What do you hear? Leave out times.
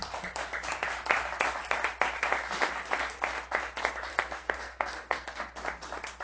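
A small audience clapping.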